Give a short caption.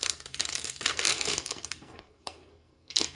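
Foil wrapper of an SP Game Used hockey card pack crinkling as it is handled.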